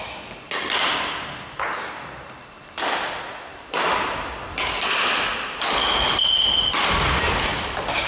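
Badminton shuttlecock struck back and forth by rackets in a fast doubles rally: sharp hits about once a second, each ringing on in the echo of a large gymnasium. A brief high squeal about six and a half seconds in.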